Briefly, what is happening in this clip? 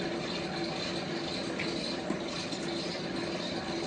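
Rubber extruder running steadily in the workshop: a constant mechanical hum with a few faint steady tones, broken by a few sharp clicks.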